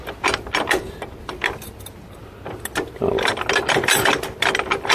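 Steel telescoping three-point-hitch stabilizer bar being moved by hand: a string of light metal clicks and rattles from the sliding tube and its dangling pin on a chain, with a denser run of clattering about three seconds in.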